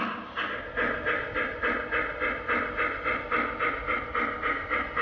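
Lionel Legacy 2-truck Shay O-scale locomotive's onboard sound system playing steam exhaust chuffs, a steady rhythm of about three chuffs a second that quickens slightly about half a second in.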